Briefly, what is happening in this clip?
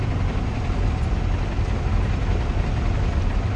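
Steady engine and wind noise inside the cockpit of a Piper J-3 Cub during its landing, without marked changes in level.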